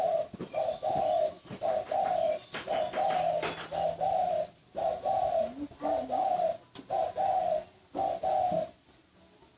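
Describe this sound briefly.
Caged doves cooing.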